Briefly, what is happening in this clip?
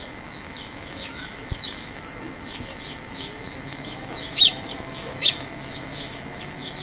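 Small songbirds chirping steadily in quick, short, high notes.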